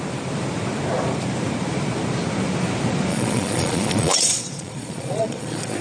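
A golf driver striking the ball off the tee: one sharp crack about four seconds in, over a low murmur from the gallery.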